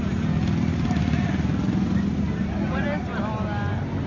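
Dirt bike engine running loud and close, a steady low rumble, with people's voices in the background near the end.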